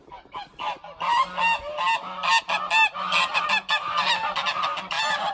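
Several domestic geese honking, starting about half a second in and building into a loud, continuous chorus of overlapping honks.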